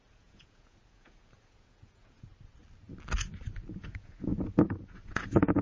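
Thumps and knocks on a fiberglass fishing boat, a burst of them starting about halfway through and loudest near the end, some with a short hollow ring.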